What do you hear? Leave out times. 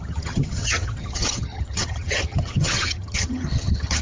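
Shallow creek water trickling and splashing.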